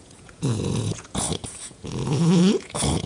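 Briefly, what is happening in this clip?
French bulldog vocalizing.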